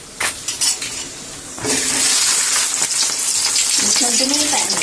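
Food going into a wok of hot cooking oil and frying with a loud, steady sizzle that starts suddenly about two seconds in, after a few light clicks.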